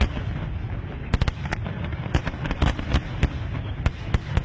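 Aerial fireworks display: a dozen or so shell bursts, sharp bangs at irregular intervals, over a continuous rumble from the many shells and ground effects firing at once.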